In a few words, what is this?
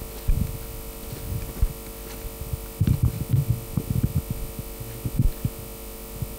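microphone handling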